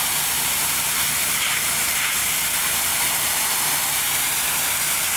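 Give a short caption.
Pressure washer jet from a fan nozzle blasting a concrete sidewalk: a steady loud hiss of high-pressure water on the surface, with a steady low hum underneath.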